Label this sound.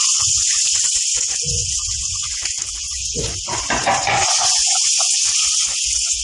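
frying food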